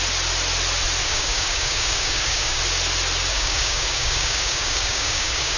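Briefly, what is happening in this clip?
Steady, loud static-like hiss with a low hum underneath, unchanging throughout.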